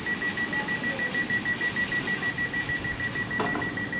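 Door warning alarm of a Class 350 Desiro electric train standing at the platform: rapid, even high-pitched beeping.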